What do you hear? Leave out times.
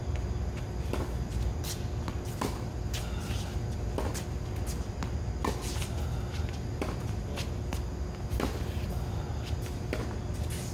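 Tennis balls struck by a racket during a groundstroke drill.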